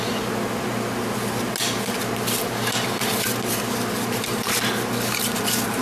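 Basketball trading cards being flipped through one at a time by hand: about eight short crisp snaps and swishes of card stock as cards are slid off the stack, over a faint steady hum.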